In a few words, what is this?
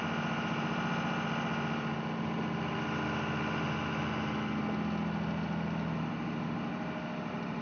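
diesel truck engine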